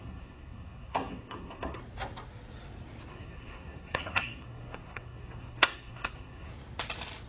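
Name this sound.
impact wrench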